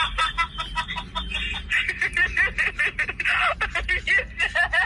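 A woman laughing hard: a rapid, unbroken string of high-pitched ha-ha sounds, several a second.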